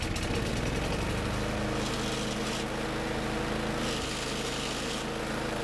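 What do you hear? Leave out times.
Craftsman push mower's small gas engine pull-started with a new air filter fitted: two short pulls.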